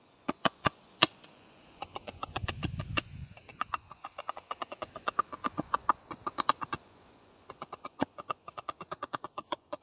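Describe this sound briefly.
Small hatchet hewing a thin wooden pole on a chopping block: runs of quick, light chopping strokes with short pauses between them, as the pole is shaved down to a lath.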